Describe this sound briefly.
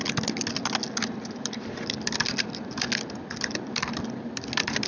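Typing on a computer keyboard: irregular runs of key clicks as code is entered.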